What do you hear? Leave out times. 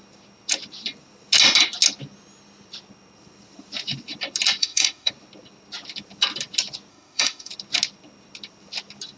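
Irregular small metallic clicks and rattles of hand nuts being threaded by hand onto the spring-loaded bolts of a 3D printer heatbed.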